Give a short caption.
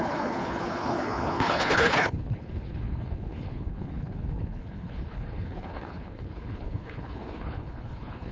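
Mil Mi-17 helicopter heard from inside the cockpit: its twin turboshaft engines and gearbox run with a steady whine of many fixed tones.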